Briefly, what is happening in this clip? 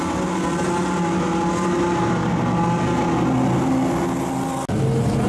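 GT3 race car engines running at idle, with a few brief rises in revs.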